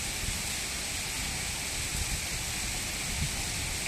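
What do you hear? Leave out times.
Heavy rain falling steadily on trees and ground: a constant, even hiss.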